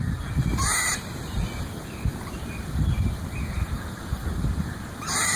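A squirrel's harsh alarm calls, chicken-like, two short calls about four and a half seconds apart, the first rising at its start.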